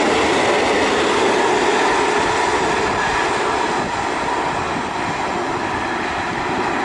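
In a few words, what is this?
freight train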